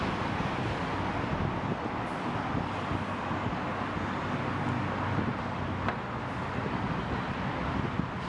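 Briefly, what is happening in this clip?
Steady drone of city road traffic.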